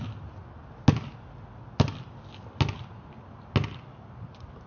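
A basketball being dribbled on a concrete court: five single bounces, about one a second.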